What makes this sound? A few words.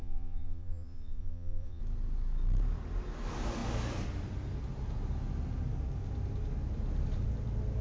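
bus engine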